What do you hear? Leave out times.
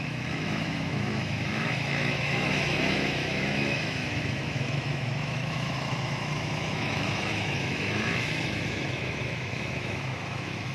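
ATV (quad bike) engine running as it rides along a dirt track, swelling louder as it passes close and fading as it pulls away.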